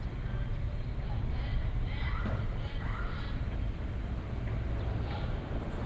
分水嶺社區活動中心, Manzhou Township - On the tribe roadside
On the tribe roadside, Bird sound, Traffic sound
Manzhou Township, 200縣道